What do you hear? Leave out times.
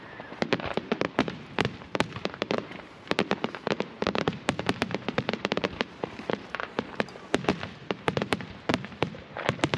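Fireworks display going off in a continuous barrage.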